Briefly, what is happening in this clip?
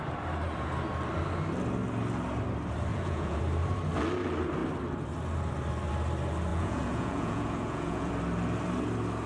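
Monster truck's supercharged V8 being throttled hard and eased off again and again while the truck is balanced on two wheels, its revs rising and falling.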